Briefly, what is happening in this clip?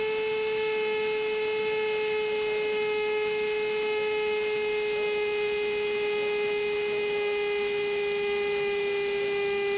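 The Cessna 182RG's engine heard as a steady hum with a row of overtones, its pitch sliding slowly down as power comes back during the landing.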